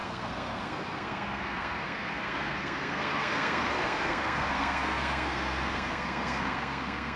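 Roadside traffic: a vehicle goes by with a rising and fading rush of tyre and road noise, and a deep, steady engine rumble sets in just before halfway.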